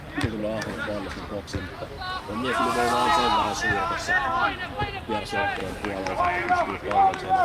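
Raised voices of football players calling out on the pitch during play, loudest about two and a half seconds in and again near the end, with a few sharp knocks such as ball kicks.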